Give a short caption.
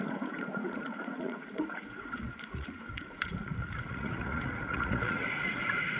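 Underwater sound of a scuba diver's regulator: exhaled bubbles gurgling and rushing past the camera, with a few louder bursts, over a steady thin hum.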